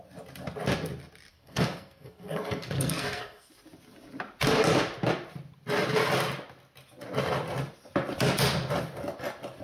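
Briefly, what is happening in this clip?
A car side-mirror frame and folding-motor assembly being handled and turned over in the hands: irregular clicks and knocks of hard plastic parts, with a few longer scraping and rubbing stretches.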